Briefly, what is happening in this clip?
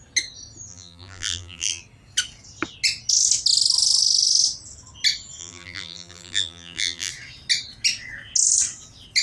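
Blue nuthatch calling.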